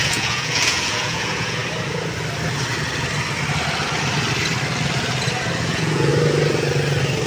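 Street traffic noise with motorcycle engines running nearby. A steady low engine hum swells a little about six and a half seconds in.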